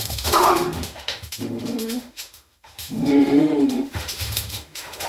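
A dog's short yaps and whimpers, a string of half-second calls with a brief pause in the middle, and light clicks between them.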